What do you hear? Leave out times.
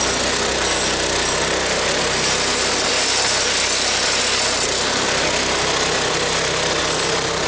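Gasoline two-stage snowblower engine running steadily at working speed while the auger and impeller throw snow out of the chute.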